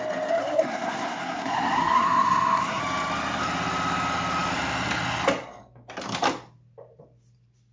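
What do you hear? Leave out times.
Electric sewing machine stitching through felt: a short run.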